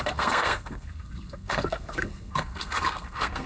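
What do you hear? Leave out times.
Low, steady rumble of wind and water against a small boat, with many irregular light clicks and knocks from handling a fishing rod and conventional reel.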